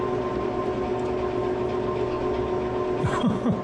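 Steady hum with several fixed tones from a shop space heater left running, and about three seconds in a short voiced murmur from a person.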